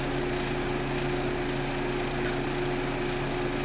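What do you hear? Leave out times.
A steady machine drone: a low, even hum with a noisy whir over it, unchanging throughout.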